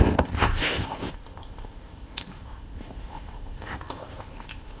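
Close-miked biting and chewing of tacos, with crunching. It is busiest in the first second or so, then thins out to a few separate crunches.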